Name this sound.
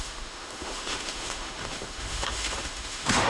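shotgun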